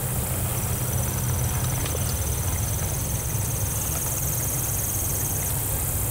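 Outdoor pasture ambience: a steady low rumble with an even, high insect trill that starts about half a second in and stops about five and a half seconds in. A few faint clicks come in between.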